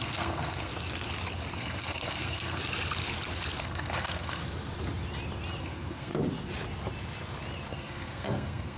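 Two knocks against the side of an aluminum boat, a sharp loud one about six seconds in and a smaller one two seconds later, as a hooked small bass is lifted to the gunwale, over a steady low hum.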